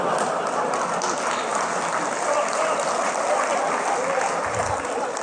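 Large audience laughing and clapping together, a steady wash of laughter and applause that eases off near the end.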